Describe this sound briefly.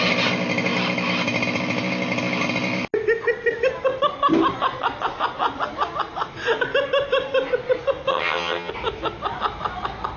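Small petrol engine of a motorised palm tree-climbing machine running steadily as it climbs the trunk.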